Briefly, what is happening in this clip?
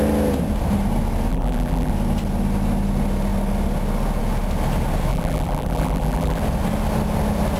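A 1981 Dodge B300 van's 360 cubic-inch V8, with headers and a four-barrel carburettor, running under way, heard from inside the cab with road noise.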